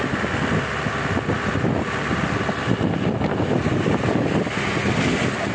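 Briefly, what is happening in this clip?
Car engine and road noise heard from inside the cabin, a steady rumble as the car climbs a mountain road.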